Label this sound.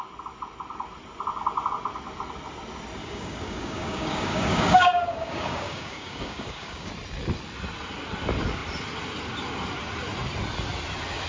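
freight train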